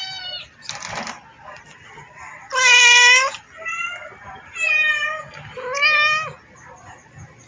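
Flat-faced exotic Persian cat meowing repeatedly, about five high meows, the loudest near the middle.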